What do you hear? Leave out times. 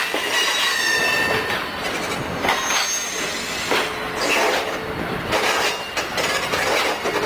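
Railroad passenger coaches rolling slowly past, their steel wheels squealing in high, shifting tones against the rails, with occasional clacks from the wheels.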